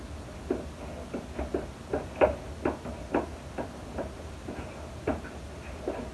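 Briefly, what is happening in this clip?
Grout being stirred by hand in a plastic bucket.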